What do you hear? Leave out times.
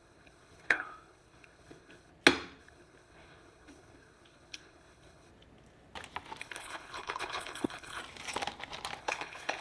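Kitchen prep sounds.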